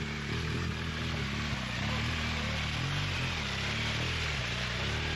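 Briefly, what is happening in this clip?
BMW GS Adventure motorcycle's boxer-twin engine revving up and down as it rides through a muddy puddle.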